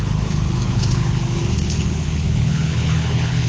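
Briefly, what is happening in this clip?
Low, steady hum of a motor vehicle's engine.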